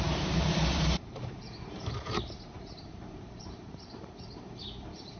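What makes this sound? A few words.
ambient noise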